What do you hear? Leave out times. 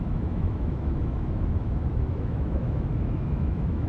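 Escalator running: a steady low rumble from its drive and moving steps.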